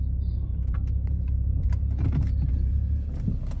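BMW car heard from inside the cabin while driving: a steady low rumble of engine and road noise, with a few faint clicks.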